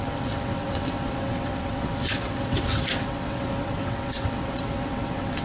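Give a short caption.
Old protective plastic film being peeled off a calculator's metal faceplate: faint, irregular crackles and ticks as it tears and lifts, over a faint steady hum.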